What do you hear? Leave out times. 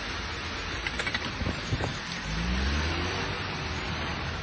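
Steady hiss of rain and tyres on a wet city street.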